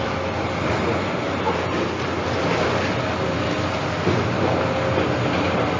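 Caterpillar tracked excavator's diesel engine running steadily under load, with a faint hydraulic whine, as its grapple works at a masonry wall. A few faint knocks of falling rubble come through the machine noise.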